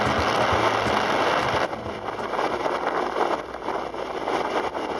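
Riding noise from a moving motorcycle on a wet road: wind on the microphone with engine and tyre noise. About two seconds in it cuts abruptly to a quieter, thinner stretch of the same kind of noise.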